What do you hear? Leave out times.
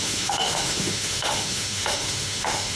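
Oil sizzling faintly in a pan as boiled chana dal is stirred into a tadka with a wooden spatula.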